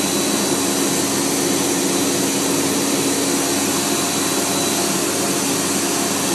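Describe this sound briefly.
OMNI CNC router's spindle running steadily as it engraves a pocket into a wooden board: a loud, unchanging hum and hiss of motor and cutter.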